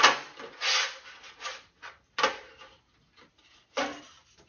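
Tabletop handling noises: about five short knocks and scrapes as small magnetic metal wreath pieces are set and slid onto a wooden-framed sign board, the loudest near the start.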